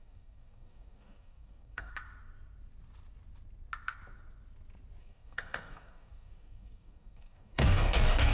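Three pairs of short, sharp clicks about two seconds apart. About a second before the end, loud flamenco footwork begins: a dancer's shoes striking the stage platform in rapid, even strokes, about three or four a second.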